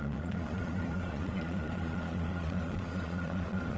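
Fireboat's diesel engines running as it moves slowly by, a steady low drone with a faint steady whine above it.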